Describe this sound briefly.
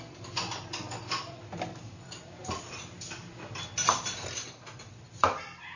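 Cleaver cutting bitter gourd on a wooden chopping board: a handful of irregularly spaced knocks of the blade on the board.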